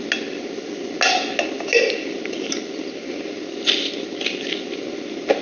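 Plastic toy teapot and cup being handled: a handful of light clicks and knocks, the loudest pair about a second in.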